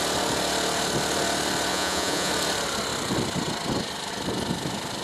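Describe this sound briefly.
Champion 2000-watt inverter generator running at full speed with no load.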